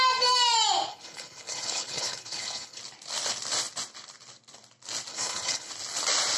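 A child's voice in a drawn-out exclamation, then packaging crinkling and rustling irregularly for several seconds as it is handled and torn open.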